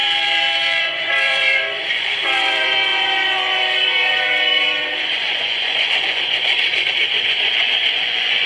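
Multi-chime air horn of a BNSF diesel freight locomotive sounding long, short, long at a grade crossing, its pitch sliding down in the last blast as the locomotive passes. After the horn stops, about five seconds in, the steady rolling noise of covered hopper cars on the rails.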